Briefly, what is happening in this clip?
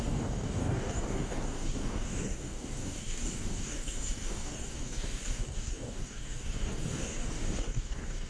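Wind noise on the microphone and the rumble and rattle of a 27.5-inch full-suspension mountain bike's tyres and frame over a dirt downhill trail at speed.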